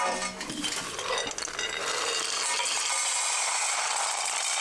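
Dry puppy food poured into a feed bowl, with clinking of hard pellets on the dish at first. From about two seconds in it becomes a steady rattling pour.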